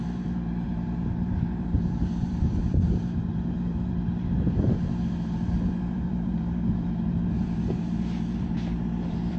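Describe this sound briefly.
Truck-mounted mobile crane's diesel engine running steadily.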